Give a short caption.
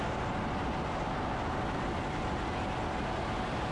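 A vehicle driving along a road: steady engine and road noise with a low rumble and a faint steady hum.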